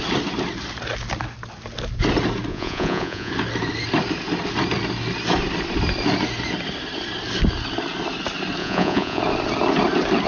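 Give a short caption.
Electric motor and gearbox of an Element RC Enduro Trailwalker scale crawler truck running under varying throttle as it crawls over dirt and rock.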